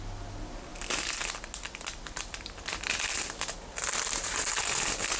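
Small clear plastic bags of diamond-painting drills crinkling as they are handled and flipped through. It starts about a second in and comes in two spells with a brief lull between them.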